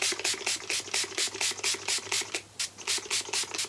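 Mario Badescu rose water facial spray, a fine-mist pump bottle, spritzed over and over in quick succession, about five short sprays a second, with a brief pause a little before three seconds in.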